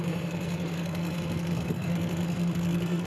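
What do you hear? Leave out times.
Engine running steadily with a low, even hum while a homemade gill net hauler pulls net aboard a fishing boat.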